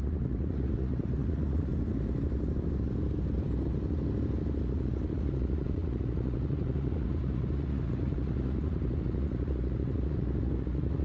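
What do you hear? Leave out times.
Ducati Monster's L-twin engine running at a steady speed, with an even, unchanging note and no revving.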